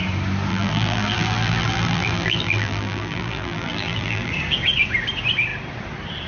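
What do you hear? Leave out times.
Caged red-whiskered bulbuls singing in short, repeated chirping phrases, one after another.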